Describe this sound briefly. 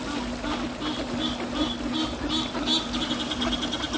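A crowded flock of mallards quacking as it feeds, over a steady low hum.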